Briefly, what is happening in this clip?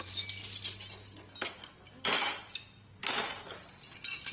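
Metal pieces clinking and knocking together in a workshop, about seven sharp ringing strikes at irregular gaps, over a low steady hum.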